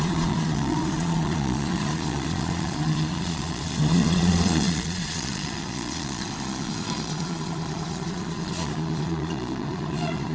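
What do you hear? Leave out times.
Fire engine running steadily.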